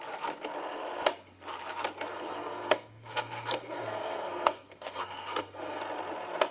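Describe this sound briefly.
Western Electric 554 rotary wall telephone's dial being wound and let go several times in a row, each return a whirring spin with a rapid run of clicks as it pulses out a digit, with short pauses between digits.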